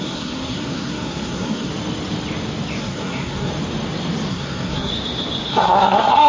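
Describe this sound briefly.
Steady outdoor background with a few faint bird chirps.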